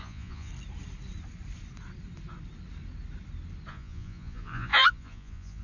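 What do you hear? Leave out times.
Two dogs play-fighting.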